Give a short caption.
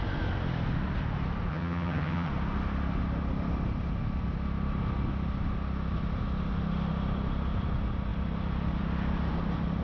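Motorbike engine running under way, over a steady rush of road noise.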